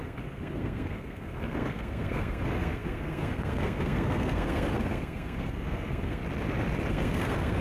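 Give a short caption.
Wind buffeting an action camera's microphone as it moves along a gravel road, a heavy low rumble.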